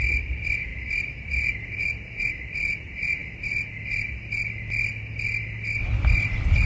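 Cricket chirping in a steady rhythm, about two high chirps a second. From about five and a half seconds in, other short high calls and a low rumble join it.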